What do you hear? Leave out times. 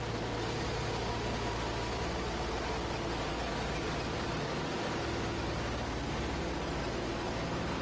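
A heavy vehicle engine running steadily and evenly under a constant rushing noise, with no change in pitch or level.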